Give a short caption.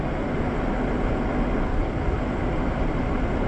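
Steady rush of wind and road noise from riding a Lyric Graffiti e-bike along a paved road, with a low rumble of wind buffeting the microphone.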